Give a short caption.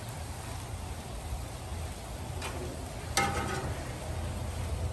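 Chopped steak and onions sizzling steadily on a flat-top griddle.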